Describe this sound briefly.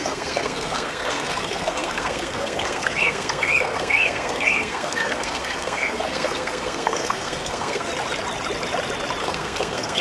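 Steady rushing noise like a trickling stream, with short runs of high chirping calls several times over.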